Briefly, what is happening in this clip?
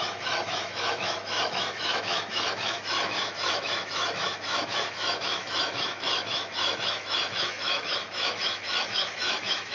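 Electric power hacksaw running, its blade sawing back and forth through a hardened steel bolt with an even rasping rhythm, stroke after stroke, over a low steady hum.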